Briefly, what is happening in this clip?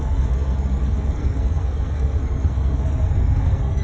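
Steady low rumble of road and engine noise heard inside a moving car's cabin.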